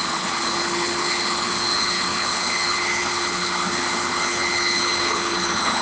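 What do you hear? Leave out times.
Benchtop table saw running steadily with a high motor whine while ripping a thin edge strip off a sheet of 1.5-inch foam board.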